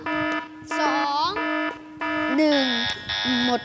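Quiz-show countdown timer beeping in repeated, evenly spaced buzzer-like tones over a steady low hum as the last seconds run out.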